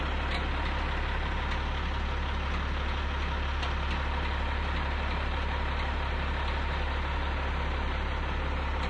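Heavy-duty wrecker's diesel engine running steadily under load as it powers the winch pulling out a loaded truck: a deep, unchanging drone with a faint steady whine above it.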